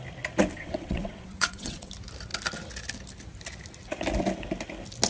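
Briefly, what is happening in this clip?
Utility knife blade cutting and shaving into a dry, crumbly bar of soap: crisp scraping and crunching in irregular bursts as curls and flakes break away.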